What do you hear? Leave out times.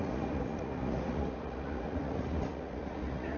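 Barcelona Metro Line 1 train pulling out of a station.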